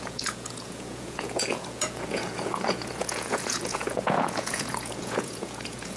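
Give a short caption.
Close-miked chewing and biting of okonomiyaki (cabbage-and-pork pancake), with wet mouth sounds and irregular clicks of chopsticks cutting pieces off on the plate.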